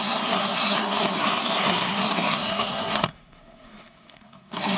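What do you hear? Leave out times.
Manual Mora ice auger being cranked by hand, its blades grinding through thick lake ice. Two long stretches of steady grinding.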